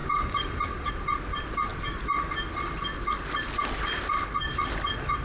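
A small animal's call: short, high chirps repeating evenly, about four a second.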